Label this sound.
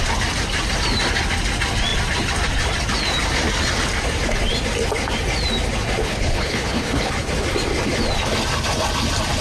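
bird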